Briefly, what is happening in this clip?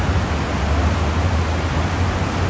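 Steady, loud roar of a waterfall's rushing water, an even hiss over a deep low rumble.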